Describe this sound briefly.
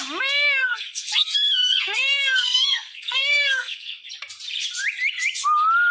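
Caged rose-ringed parakeets calling.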